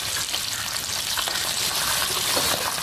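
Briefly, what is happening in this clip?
Pre-cooked beef pieces frying in hot sesame oil: a steady sizzle, with a metal spoon stirring and scraping in the pan now and then.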